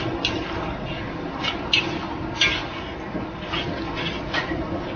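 A metal wok spatula scraping and knocking against an aluminium wok while a saucy shrimp-and-pork stir-fry is stirred, about eight short strokes at irregular intervals. A steady noisy background runs underneath.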